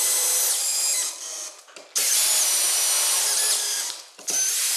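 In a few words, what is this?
power screwdriver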